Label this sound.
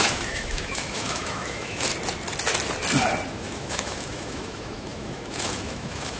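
rustling leaves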